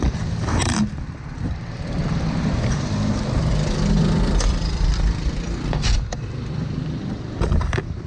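Wind and road rumble on a camera mounted on a moving road bicycle, with a sharp clatter about half a second in and a couple of knocks near eight seconds.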